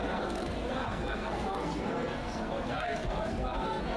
Soundscapes > Urban
Street Ambience near Wat Phra Kaew, Bangkok, Thailand (Feb 23, 2019)
Field recording near Wat Phra Kaew, Bangkok, Thailand, on February 23, 2019. Captures temple surroundings, street sounds, tourists, and local atmosphere.
street, ambient, Bangkok, tourists, Kaew, Wat, Thailand, urban, soundscape, Phra, temple